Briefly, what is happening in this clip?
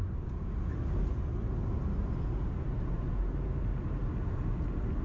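Steady low road and tyre rumble inside the cabin of a Honda City e:HEV hybrid sedan cruising at highway speed.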